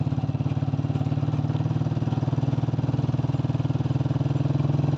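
Motorcycle engine running steadily while riding, an even, rapid throb that holds the same pace throughout.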